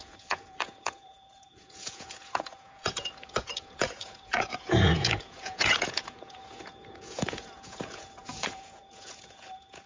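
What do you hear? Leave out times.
Pick hitting and digging into stony soil and bedrock: a run of sharp, irregular knocks.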